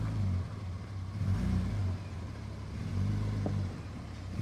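Toyota Land Cruiser FZJ80's 4.5-litre straight-six engine working under load as the truck crawls over rough trail, its revs rising and falling a few times, with one sharp click about three and a half seconds in.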